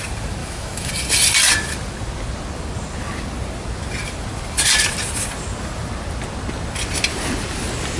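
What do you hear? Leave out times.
Camping gear being unpacked by hand: irregular clinks and knocks of a metal cooking pot set and a steel flask being handled and set down, amid rustling of a bag, with a few louder scrapes.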